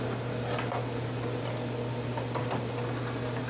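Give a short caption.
Steady low background hum, with a few light clicks and rustles of fabric and thread being handled at a sewing machine after stitching has stopped.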